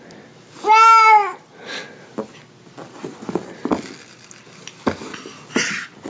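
A baby's single loud squeal about half a second in, rising then falling in pitch, followed by a brief softer coo and then light rustling and small taps of a soft toy being handled.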